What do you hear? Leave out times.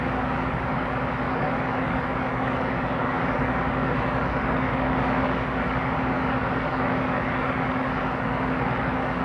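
A steady background hum: one constant low tone over an even hiss, unchanging throughout.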